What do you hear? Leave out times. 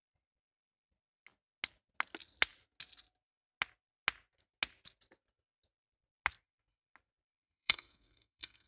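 Hard hammerstone striking the edge of a flint hand-axe blank: a long, irregular series of sharp stone-on-stone clicks and knocks. This is direct percussion roughing out the biface and knocking off excess flint.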